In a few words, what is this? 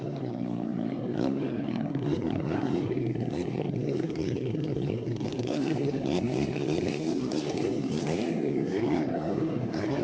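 motorcycle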